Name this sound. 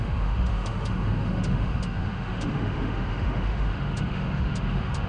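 engine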